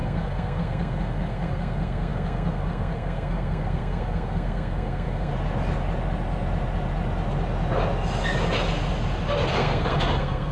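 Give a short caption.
EMD SW1200 switcher's diesel running with a steady low rumble as it slowly moves loaded lumber flatcars along the track.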